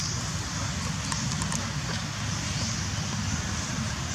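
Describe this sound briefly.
Outdoor background: a steady low rumble under a high, pulsing insect chirr, with a few faint clicks.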